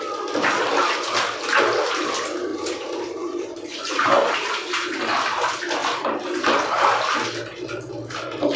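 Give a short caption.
A cat meowing while being bathed in a tub of water, with water splashing and sloshing throughout.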